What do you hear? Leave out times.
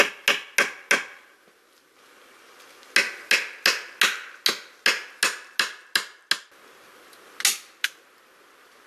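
Sharp wooden knocks of a hatchet splitting firewood, first in quick runs of several strikes.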